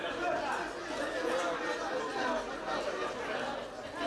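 Chatter of several voices talking over one another, a steady murmur of spectators' conversation with no single voice standing out.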